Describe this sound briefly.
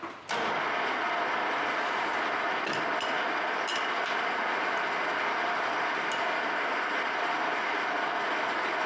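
A few sharp metal knocks.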